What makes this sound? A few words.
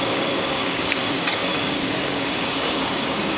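machinery hum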